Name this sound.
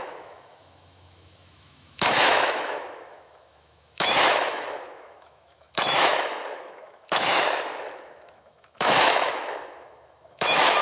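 pistol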